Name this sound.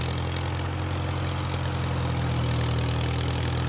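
engine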